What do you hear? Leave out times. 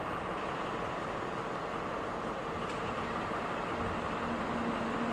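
Diesel locomotive's MTU 4000 engine idling steadily while the locomotive stands still.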